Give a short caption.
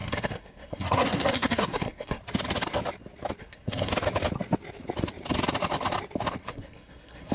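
Raw potato pushed in repeated strokes across a wooden julienne grater for Korean-style carrot, each stroke a short scrape as the shreds fall into a steel bowl.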